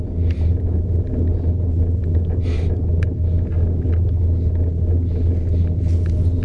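Steady low rumble and hum inside a Poma four-seat detachable gondola cabin travelling along its haul rope, with a few light clicks and rattles.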